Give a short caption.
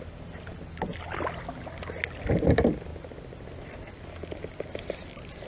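Knocks and bumps against a fishing kayak's hull as the angler moves about in the boat.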